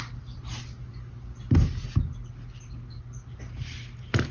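Precision screwdriver working the small screws at the base of an iPhone 2G, heard as faint scratchy ticks. Sharp handling knocks against the desk stand out: the loudest comes just under two seconds in, a smaller one follows right after, and another comes near the end.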